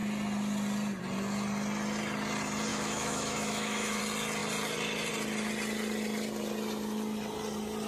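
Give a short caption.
Engine of a pulling vehicle at a truck and tractor pull, running at high, steady revs during a pull.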